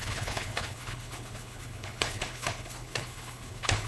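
Cloth wiping across the glass of an iPad touch screen: a faint rubbing with small scattered clicks, and two light knocks near the end.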